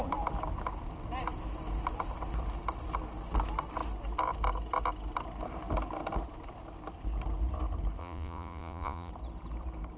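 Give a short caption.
Recumbent trike rolling over pavement: a constant low wind rumble on the trike-mounted camera's microphone, with the frame and fittings rattling and clicking over bumps.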